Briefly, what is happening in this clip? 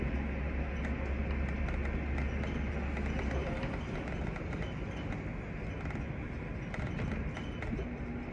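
Steady roar of jet aircraft engines around an airport apron.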